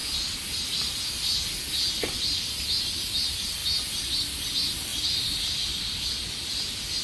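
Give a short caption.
A steady chorus of insects chirping in an even, high-pitched pulsing rhythm, over a low, steady background noise.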